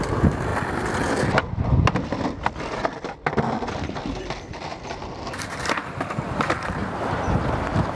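Skateboard wheels rolling over rough asphalt, with several sharp clacks and knocks as the board and skater hit a concrete ledge and the ground.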